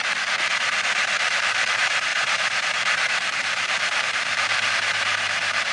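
Handheld spirit box radio sweeping the band, giving out a steady hiss of radio static with a fast, even flutter.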